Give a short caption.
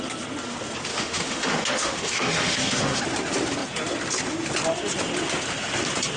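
Domestic pigeons cooing as they crowd together to feed.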